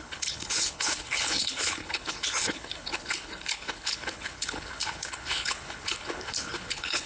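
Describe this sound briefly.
Close-miked eating of braised pork trotter: chewing, sucking and wet mouth smacks, made of many short sharp clicks, with chopsticks clicking against the bowl.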